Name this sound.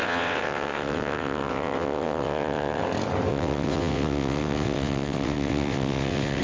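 motorcycle engine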